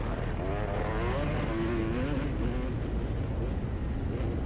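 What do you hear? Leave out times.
Motocross dirt bike engine racing hard, its pitch climbing and dropping again and again as the rider throttles on and off round the track, heard from the rider's own helmet.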